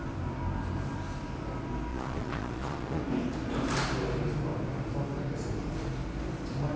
École supérieure d'art d'Aix-en-Provence - stairway ambience